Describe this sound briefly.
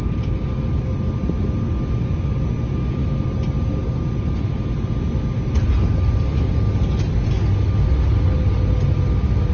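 Cabin noise inside an Embraer ERJ-175 airliner on final approach: a steady deep rumble of airflow and its GE CF34 turbofan engines, with a faint steady engine whine.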